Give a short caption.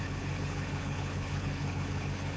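Steady low hum of running machinery with a fast, even pulse.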